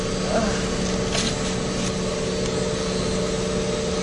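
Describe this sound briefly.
Steady hum of a walk-in produce cooler's refrigeration and fans, a few constant tones over an even rush of air.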